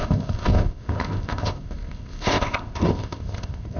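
Gritty bonsai soil mix crunching and scraping as a potted tree is turned and pressed down to seat its roots, with a few sharp knocks, the loudest about three seconds in.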